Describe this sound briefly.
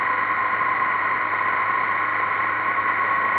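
Motorcycle cruising at a steady speed, heard from a camera mounted on the bike: a steady engine note under constant wind and road noise.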